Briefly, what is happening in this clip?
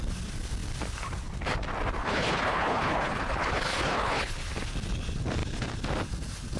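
Wind buffeting the microphone of a camera carried by a moving skier, mixed with skis hissing and scraping through soft, slushy spring snow.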